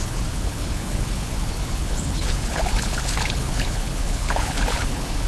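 A hooked young bream splashing at the water's surface as it is drawn in toward the landing net, a few small splashes over the second half.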